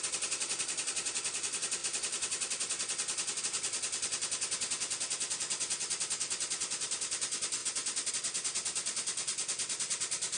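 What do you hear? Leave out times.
Air-over-hydraulic bottle jack on a workshop press, its air pump chattering in a fast, steady rattle as it drives the ram down to press a new bush into a radius arm.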